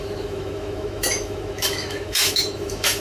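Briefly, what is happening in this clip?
Metal spoon stirring oil in a stainless steel saucepan, clinking and knocking against the pot's sides over and over, over a steady low hum.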